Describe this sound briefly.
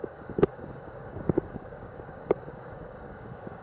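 Underwater ambience picked up by a submerged camera: a steady muffled hiss with irregular sharp clicks and knocks throughout, a few of them much louder than the rest.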